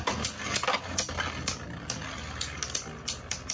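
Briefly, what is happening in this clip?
Two Beyblade Burst tops spinning in a clear plastic stadium.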